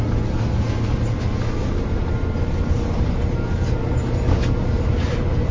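Inside a moving Tateyama Highland bus: a steady low engine drone with road noise, and a few light ticks from the cabin.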